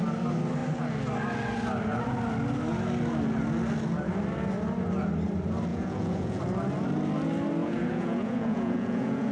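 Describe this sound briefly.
Several folkrace cars racing on dirt, their engines revving up and down in overlapping pitches as they jostle round the track, loud throughout.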